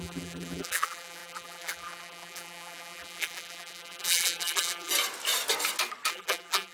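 A few sharp taps as eggs are cracked on a stainless steel bowl, then, about four seconds in, a wire whisk beating eggs in the steel bowl, with quick scraping, clinking strokes about three a second.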